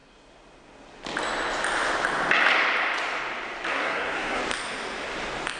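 Celluloid table tennis ball pinging off bat, table and floor in a gym hall. About a second in, a loud, sustained rush of noise starts suddenly and carries on to the end, with a few sharp clicks standing out in it.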